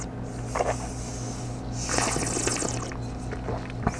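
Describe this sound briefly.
A taster aerating a mouthful of red wine.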